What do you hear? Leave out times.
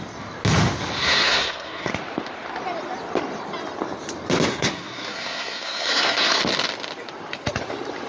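Aerial fireworks going off: a string of sharp bangs from shells bursting.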